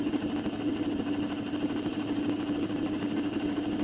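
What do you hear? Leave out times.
Metal lathe running at constant speed while turning a large steel cylinder, with a steady hum and whine.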